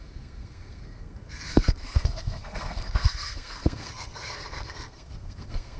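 Handling noise: a gloved hand and sleeve rubbing and bumping against a body-mounted camera as an angler strikes and fights a fish on a spinning rod and reel, a scratchy rustle with irregular dull knocks starting about a second in, over light wind rumble.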